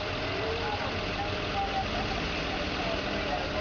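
A vehicle engine idling steadily, with faint voices of people talking close by.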